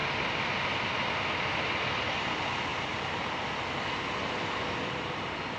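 Intercity coach idling close by: a steady, even rush of engine noise with no breaks or changes in speed.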